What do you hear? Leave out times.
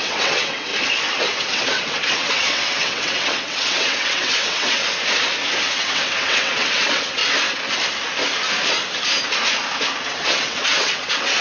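Loaded open coal wagons of a freight train rolling past, their wheels clacking and rattling steadily over the rail joints with a dense metallic rumble.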